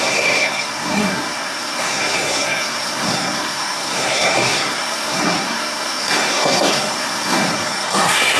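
Dual roll-spot seam welder running: a steady mechanical noise with a short high beep repeating about every second, and several sharp bursts of hiss in the second half.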